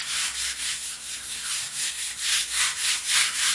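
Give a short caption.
Chalkboard being wiped clean with a hand-held cloth.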